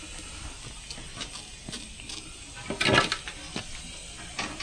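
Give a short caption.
Metal hand tool working a car battery's terminal clamp tight: small metallic clicks and scraping.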